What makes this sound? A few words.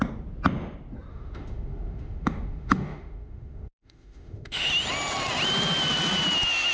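drill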